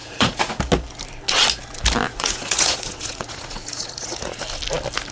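Plastic shrink-wrap on a trading card box crinkling and tearing as it is pulled off, with a run of sharp crackles and snaps.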